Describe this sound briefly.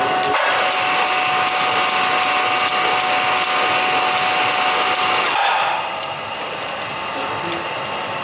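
Steff 2044 four-roller power feeder running: its electric motor and gearbox make a steady mechanical whine. The sound changes abruptly several times as the feed speed is switched.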